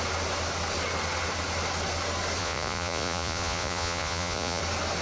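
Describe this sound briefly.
Borewell drilling rig running steadily: a loud, unbroken machine noise with a strong low drone under a wide hiss.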